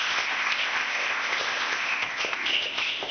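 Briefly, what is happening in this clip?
An audience applauding.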